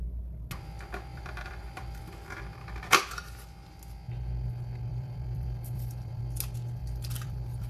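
Handling noises from a round cardboard box of foil-wrapped processed cheese wedges: a single sharp snap about two and a half seconds in as the lid comes off, then light rustling and crinkling of foil as a wedge is unwrapped. A steady low hum runs underneath.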